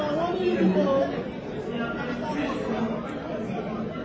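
Indistinct talking: several voices chattering at once.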